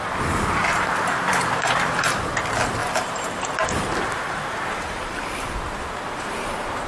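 Steady, muffled hiss of a Kawasaki Ninja on the move, with a few sharp clicks about one and a half, two and three and a half seconds in.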